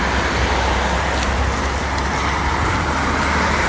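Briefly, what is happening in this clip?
Road traffic noise.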